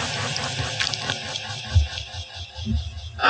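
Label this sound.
sigh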